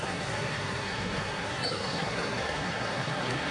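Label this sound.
traffic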